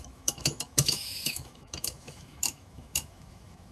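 Small gas camping stove being screwed onto a gas canister: irregular metallic clicks and scrapes as the stove head turns on the threads, with a short hiss about a second in.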